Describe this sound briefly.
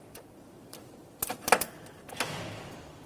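Plastic push clip being prised up with a flat-blade tool.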